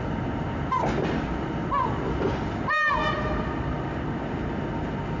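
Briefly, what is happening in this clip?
Track-laying work train of flat wagons loaded with track panels rolling slowly past with a steady rumble.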